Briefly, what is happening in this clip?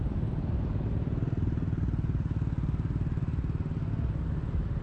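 Steady low rumble of a road vehicle in motion.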